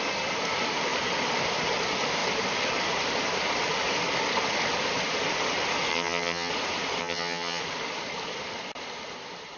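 Shallow river rushing over rocks and stony riffles: a steady wash of running water, fading out near the end.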